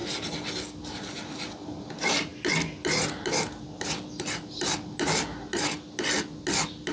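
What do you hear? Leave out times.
Metal palette knife scraping, folding and smearing thick paint on a flat surface while mixing it, in a run of short, irregular strokes.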